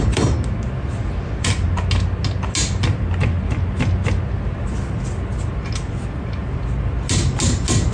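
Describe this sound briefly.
Quick light hammer taps, most likely a dead blow hammer, seating the camshaft caps down onto the cylinder head of a Kawasaki KFX 400 engine.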